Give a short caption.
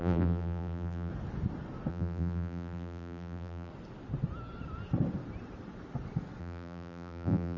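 Distant aerial firework shells bursting as a series of rumbling booms.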